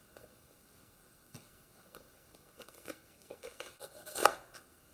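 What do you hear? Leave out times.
Kitchen knife slicing a green bell pepper into strips on a wooden cutting board: a crisp knock of the blade on the board with each cut.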